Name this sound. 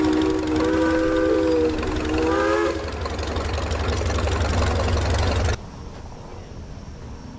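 steam whistle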